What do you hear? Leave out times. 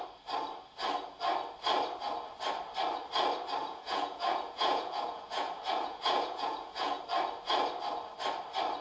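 Steam-exhaust chuffs from the ESU LokSound 5XL sound decoder of a 1:32 scale class 64 steam tank locomotive model, played through its loudspeaker in time with the turning wheels as it starts off.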